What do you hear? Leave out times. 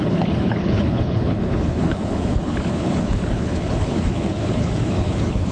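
Sea water washing and lapping among jagged shoreline rocks.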